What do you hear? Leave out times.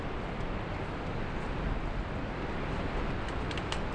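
Wind buffeting the microphone: a loud, uneven rushing noise, heaviest in the low rumble.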